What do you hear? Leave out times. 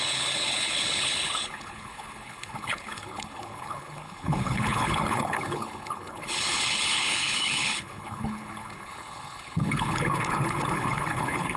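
Scuba diver breathing through a regulator underwater.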